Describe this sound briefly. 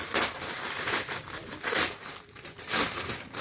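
Gift wrapping being crumpled and torn open by hand.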